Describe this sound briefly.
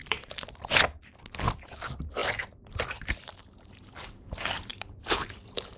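Hands pressing, stretching and squeezing a large mass of glossy slime studded with small plastic beads, which gives off dense, irregular crackling and squelching as trapped air pops.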